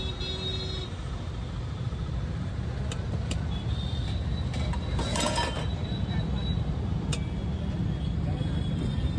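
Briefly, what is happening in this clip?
Street traffic noise with a steady low rumble, and vehicle horns honking.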